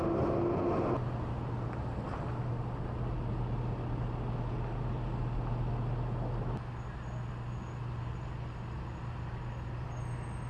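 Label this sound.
helicopter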